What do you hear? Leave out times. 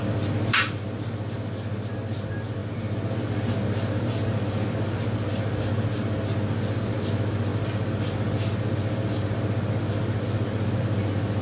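Hard objects clinking and knocking against a ceramic bathroom sink while a small dog is washed in it: scattered light clicks.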